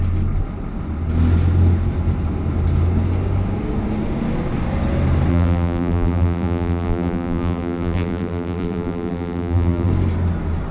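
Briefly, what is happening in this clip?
Irisbus Citelis 12 city bus's diesel engine idling at a standstill with a deep steady rumble that dips a few times.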